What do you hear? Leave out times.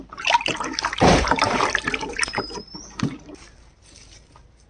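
Wooden stick stirring a thick, frothy homemade laundry-soap mixture of caustic soda in a plastic bucket: churning, sloshing liquid with frequent clicks, in spells broken by short pauses.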